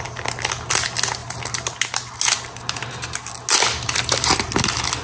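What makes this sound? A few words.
foil wrapper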